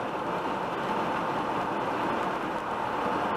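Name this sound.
car road noise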